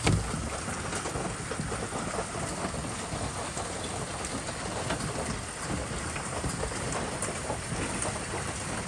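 Hailstorm: a heavy downpour of rain and hail pelting steadily, with scattered sharp ticks of stones striking, and a single low thud about half a second in.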